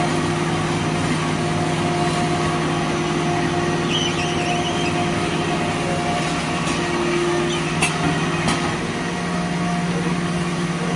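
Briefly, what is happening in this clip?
Automatic facial-tissue and hand-towel film packing machine running: a steady mechanical hum with several held tones, a few sharp clicks and a couple of short hisses.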